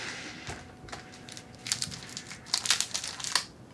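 Paper tissue crinkled and crumpled in a hand: a run of short, dry crackles that is busiest from about two to three and a half seconds in.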